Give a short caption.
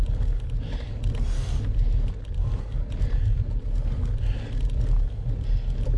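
Low wind buffeting and tyre-on-road rumble on a bike-mounted camera's microphone as a cyclist climbs a very steep hill.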